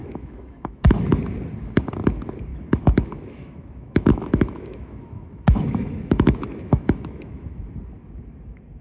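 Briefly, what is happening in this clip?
Aerial firework shells bursting in the sky.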